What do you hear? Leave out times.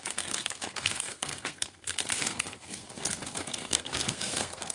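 A motherboard's anti-static shielding bag crinkling and crackling as hands handle it and slide the board out.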